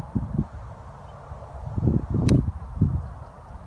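A golf iron strikes a ball once on a one-handed chip shot: a single sharp click about two and a half seconds in, inside a short stretch of low rumble.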